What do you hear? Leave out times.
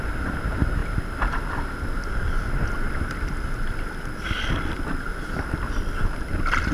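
Sea water sloshing and lapping around a camera held at the surface, with wind and several louder splashes against it.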